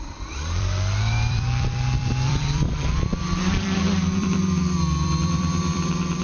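Quadcopter's electric motors and propellers spinning up, rising in pitch over the first few seconds as it lifts off, then running at a steady pitch. Heard from the camera mounted on the craft itself.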